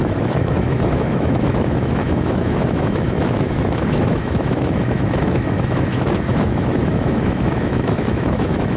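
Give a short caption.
Yamaha 150 outboard motor running steadily at speed, a constant low hum under heavy wind rushing over the microphone.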